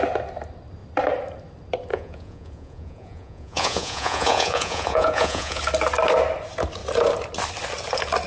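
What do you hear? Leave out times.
A spoon scraping thick chili puree out of a plastic blender cup into a metal strainer.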